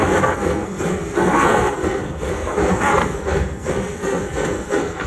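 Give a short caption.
1935 Henschel narrow-gauge, coal-fired steam tank engine running slowly on its track: exhaust chuffing and steam hissing from the cylinder drain cocks, with a pulsing, uneven loudness.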